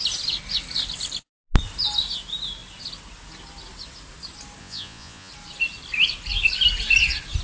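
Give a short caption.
Small birds chirping and singing in short, repeated phrases.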